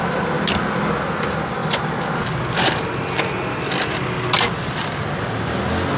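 Metal tongs clicking and paper bags rustling a few times, over a steady low rumble.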